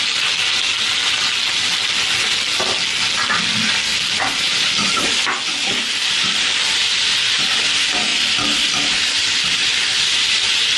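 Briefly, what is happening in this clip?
Chopped onions sizzling in hot oil in a metal kadai, with a spatula scraping and knocking against the pan as they are stirred.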